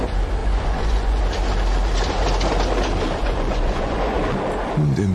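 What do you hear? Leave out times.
Subway train running.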